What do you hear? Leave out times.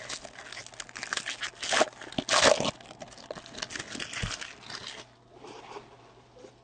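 Foil wrapper of a trading-card pack being torn open and crinkled in the hands.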